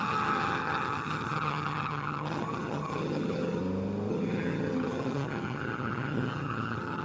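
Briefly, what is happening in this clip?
Renault Clio race car's engine running hard through corners.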